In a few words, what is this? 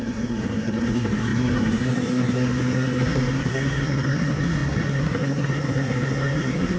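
snowmobile engine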